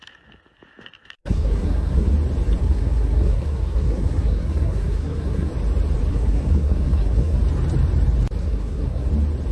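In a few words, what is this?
car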